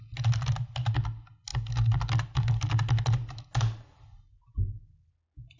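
Computer keyboard typing: a quick run of keystrokes lasting about three seconds, then one louder keystroke, followed by a few scattered clicks.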